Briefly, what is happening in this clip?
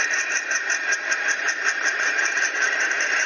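Freight cars of a passing freight train rolling by: steady rail noise with a rapid, uneven run of wheel clicks. The sound is thin, with no deep bass, as it comes from a trackside webcam feed played back through a speaker.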